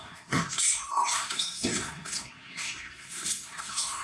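A baby macaque gives a short, high whimpering squeak about a second in and another right at the end, among soft scuffs and rustles in the dry leaves.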